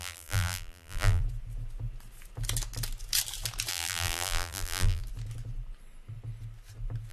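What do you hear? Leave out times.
Trading-card pack wrappers being torn open and crinkled by hand, with cards handled between packs. The crinkling comes in two long runs.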